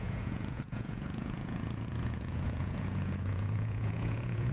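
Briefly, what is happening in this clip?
Motorcycle engine running as the bike moves slowly through dense road traffic, with the hum of surrounding cars.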